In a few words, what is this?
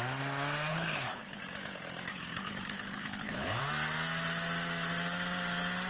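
chainsaw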